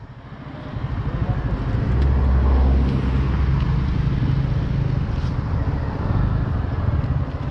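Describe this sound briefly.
Steady road-riding noise: a low vehicle rumble with wind on the microphone.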